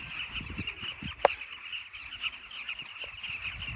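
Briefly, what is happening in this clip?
A large flock of carmine bee-eaters calling together: a dense, continuous chatter of many short calls.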